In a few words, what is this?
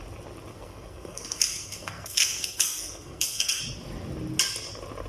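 cookware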